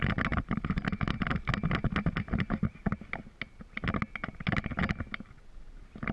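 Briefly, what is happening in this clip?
Handling noise: a shirt sleeve rubbing and knocking against the camera in several bursts of scraping and knocking, with short pauses between them.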